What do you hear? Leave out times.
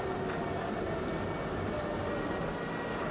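R68 subway car running along the track: a steady, loud rumble of wheels on rails with faint thin high tones from the wheels.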